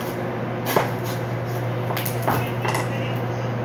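A watermelon being cut and split in half on a cutting board: a sharp crack about a second in, then a few softer knocks and thuds between two and three seconds in. A steady low hum runs underneath.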